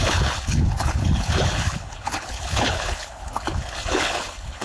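Muddy water sloshing and splashing in a quick, irregular series as a plastic bucket is scooped through a shallow pool and emptied, bailing the pool out.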